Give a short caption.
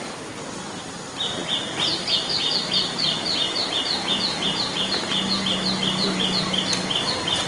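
A bird calling.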